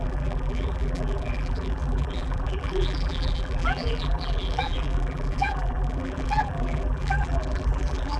Prague, Czech Republic - children playground Na výtoni
Black bird, singing with my daughter and sound of street traffic
Prague-Prague, Czech Republic